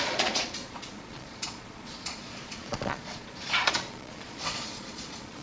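Rustling, then scattered light clicks and taps with two shorter rustles: a graphing calculator being fetched and handled on a desk.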